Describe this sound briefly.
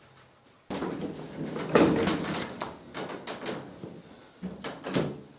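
Felt rug pad being slid and smoothed across a floor by hand: scraping and rustling in irregular bursts.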